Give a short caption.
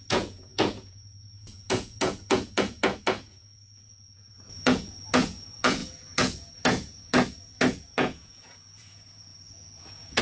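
Hammer nailing wooden planks.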